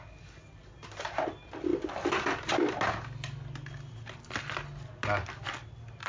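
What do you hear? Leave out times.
Plastic power-tool battery chargers being handled and set down on a cardboard-covered table.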